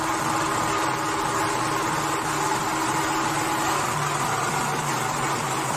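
A group of dollu barrel drums played together, heard as a loud, steady, distorted wash in which single beats cannot be picked out.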